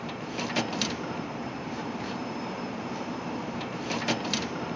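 Steady machinery hum and hiss in an engine room, with a few light metallic clicks and knocks about a second in and again around four seconds in as the red sheet-metal cladding panels on the diesel engine are handled.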